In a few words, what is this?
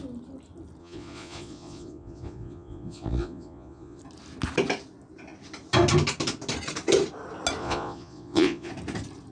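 spoon and bowl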